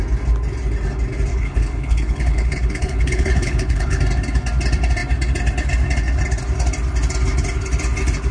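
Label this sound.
truck engine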